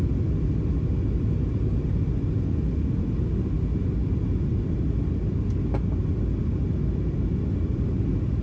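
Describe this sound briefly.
Steady low cabin rumble of a Boeing 737-700 on approach, from its CFM56-7B engines and the airflow, heard inside the cabin over the wing, with a faint steady tone above it. A single brief click comes late on.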